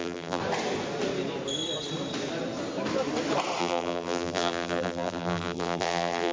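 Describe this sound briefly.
Squash ball knocks, racket strikes and the hard rubber ball hitting court walls, coming irregularly throughout, over a continuous murmur of indistinct voices.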